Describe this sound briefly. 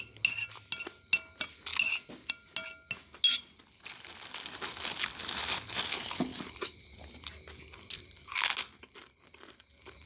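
A metal spoon clinking and scraping on a ceramic plate in sharp, irregular clicks, with chewing, over crickets chirping in a steady pulsing trill.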